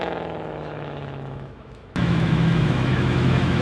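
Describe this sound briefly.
Mercedes-Benz C63 AMG V8s accelerating hard away from a standstill, the engine note climbing in rising sweeps through the gears and dropping as they pull off. This happens in separate passes, the third another sports car's engine climbing hard.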